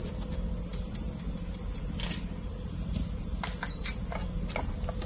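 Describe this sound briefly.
Steady high-pitched insect chirring.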